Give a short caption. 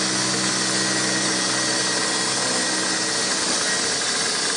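Milling spindle of a TOS Kuřim FUT machining centre cutting the blades of a Francis turbine runner with a long-reach milling tool. A steady hiss of metal cutting with several steady whining tones over it.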